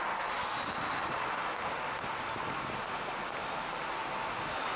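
Steady city street noise: a constant wash of traffic.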